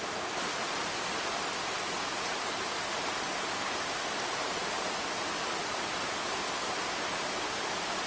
五峰旗瀑布, 礁溪鄉大忠村, Yilan County - waterfall
Waterfalls and rivers
Zoom H2n MS+ XY
7 December 2016, 09:30